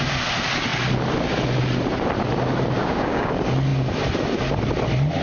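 Jeep Cherokee XJ's 4.0-litre inline-six running under load as it wades through deep muddy water, with the tires churning and water rushing and splashing around the body. The engine pitch holds steady, then climbs about five seconds in as it revs.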